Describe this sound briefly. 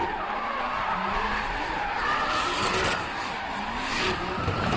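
Drift car sliding, its tyres squealing in long wavering tones over an engine revving up and down at high revs.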